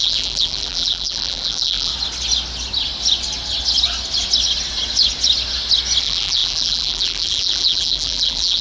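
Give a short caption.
A dense, unbroken chorus of rapid high chirping from many small birds.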